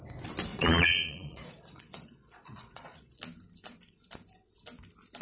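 Alexandrine parakeet giving one short, loud squawk about half a second in, followed by faint scattered clicks and taps.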